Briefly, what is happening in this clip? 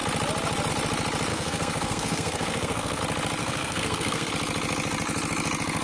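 Small stationary engine running steadily, belt-driving a plunger-type high-pressure agricultural sprayer pump, with a fast, even mechanical pulsing.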